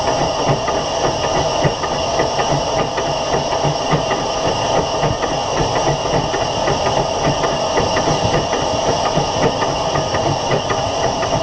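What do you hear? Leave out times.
SECR H class 0-4-4 tank steam locomotive running along the line, heard from on the locomotive itself: a steady mix of wheel-on-rail clatter and steam hiss.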